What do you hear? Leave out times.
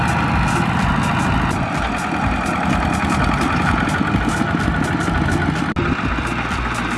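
Single-cylinder diesel engines of two-wheel walking tractors running under heavy load, a rapid steady knock of firing strokes, as they drag loaded trailers through deep mud. The sound changes abruptly a few times as one tractor gives way to another.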